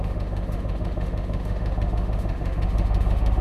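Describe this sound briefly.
Audi RS 6 Avant's twin-turbo 4.0-litre V8 idling steadily through its oval tailpipes.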